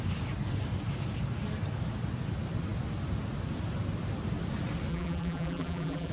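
Steady outdoor ambience: a continuous high-pitched insect drone over a low, even rumble.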